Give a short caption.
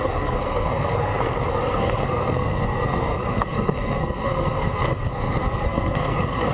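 Steady rush of wind buffeting a handlebar-mounted action camera on a road bike ridden fast, mixed with tyre and road noise.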